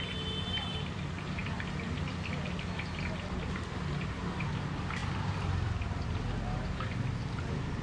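Idlis deep-frying in a large iron kadai of hot oil, the oil sizzling and crackling steadily over the low, steady roar of the gas burner, with a few sharp clinks of the iron skimmer against the pan.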